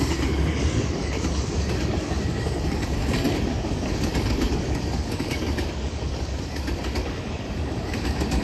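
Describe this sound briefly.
Freight cars of a Norfolk Southern mixed freight train rolling steadily past, a continuous rumble with wheels clicking over the rail joints.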